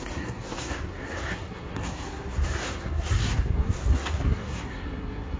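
Outdoor ambience of wind rumbling on the microphone, with faint irregular footsteps in snow.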